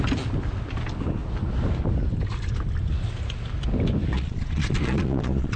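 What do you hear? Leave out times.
Wind buffeting an open-air microphone, with rustling and short clicks from a rain jacket and hands moving close to it.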